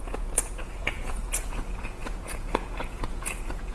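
A person chewing a bite of a large steamed dumpling (wang mandu), with wet mouth clicks and smacks coming irregularly, a few a second.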